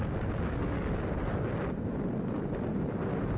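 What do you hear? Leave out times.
Wind rushing over the microphone mixed with a KTM sport motorcycle's engine running steadily at road speed.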